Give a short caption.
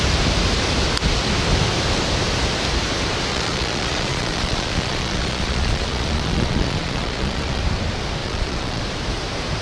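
Steady hiss of heavy hurricane rain and wind, with wind rumbling on the microphone.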